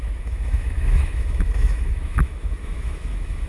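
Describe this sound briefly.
Wind buffeting a GoPro action camera's microphone during a fast run down a groomed ski slope: a steady low rumble over the hiss of snow sliding underfoot, with a few sharp knocks.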